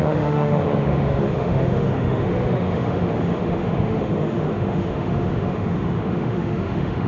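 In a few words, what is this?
siren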